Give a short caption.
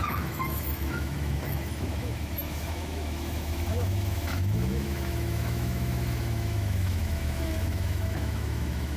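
CAT 307 amphibious excavator's diesel engine running steadily with a low hum.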